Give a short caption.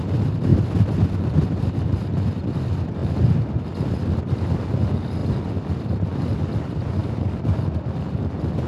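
Wind buffeting the microphone while riding a Honda Forza scooter at speed: a low, gusty rush with road noise.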